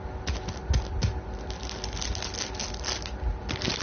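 Thin clear plastic sheet crinkling and crackling as it is handled: a few separate clicks at first, then a denser run of crackles from about halfway through.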